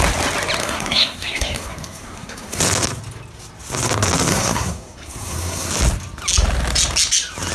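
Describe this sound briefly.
A flock of budgerigars chattering with many short high chirps and squawks.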